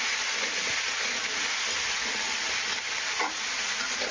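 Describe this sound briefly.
Diced vegetables frying in oil in a wok: a steady, loud sizzle, with a few light knocks of the spatula as they are stirred.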